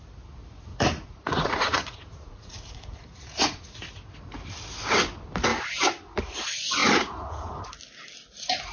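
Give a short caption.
Filler knife scraping and spreading wet filler over a canvas in short, irregular strokes, with a spoon scraping filler from its plastic tub between strokes.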